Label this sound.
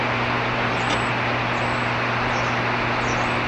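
osprey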